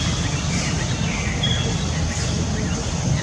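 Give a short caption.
Outdoor background noise.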